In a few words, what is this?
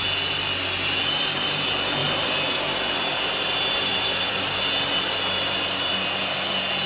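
RC helicopter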